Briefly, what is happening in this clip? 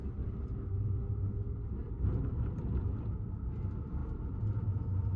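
Tram running over street track through a junction, with a steady low rumble and a couple of sharp clacks as the wheels cross the switches and crossings. A traction-motor whine rises slowly in pitch as the tram gathers speed.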